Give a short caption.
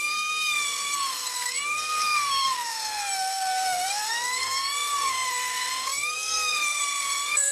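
Carbide burr spinning in a Foredom flex-shaft rotary tool set up as a tool post grinder on a lathe, cutting a groove in a steel part: a high whine whose pitch sags and recovers as the burr bites.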